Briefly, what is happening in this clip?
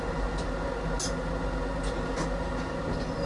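Tram running on its rails.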